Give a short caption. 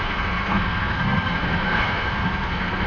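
Hankyu 9300 series electric train running at steady speed, heard from inside the carriage. A constant rumble of wheels on rail carries a steady whine.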